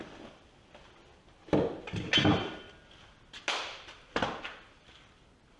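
A few separate knocks and clunks of hard objects being handled and set down, about four in all, the loudest around two seconds in with a brief metallic ring.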